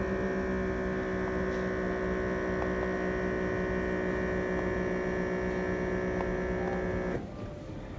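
An Omron HBP-9020 arm-in blood pressure monitor's air pump running with a steady hum as it inflates the arm cuff. It cuts off abruptly near the end, once the cuff reaches full pressure at about 160 mmHg.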